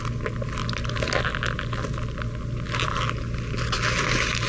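Paper cheeseburger wrapper crinkling and rustling in the hands, with biting and chewing close to the microphone: many small irregular crackles over a low steady hum.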